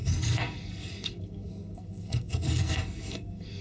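Kitchen knife cutting a cucumber on a cutting board, in two bouts of short strokes about two seconds apart. The first bout ends in a sharp knock of the blade on the board about half a second in.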